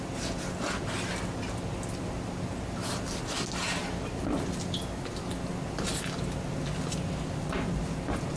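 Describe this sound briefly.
Kitchen knife cutting raw chicken thighs on a plastic cutting board: scattered soft knocks of the blade on the board and wet handling of the meat.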